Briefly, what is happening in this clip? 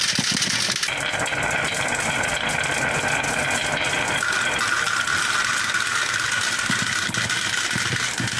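Dozens of glass marbles rolling and clattering down a carved wooden wave track, a dense continuous rattle of glass clicking against glass and wood.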